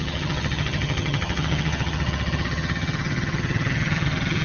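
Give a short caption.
Engine and road noise heard from a moving vehicle travelling along a wet road: a steady low running rumble under an even hiss.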